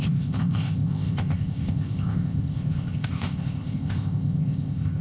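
Foam-and-felt vacuum filter being pressed into a plastic dirt bin by hand: soft rubbing with a few light plastic clicks, about two seconds apart, over a steady low hum.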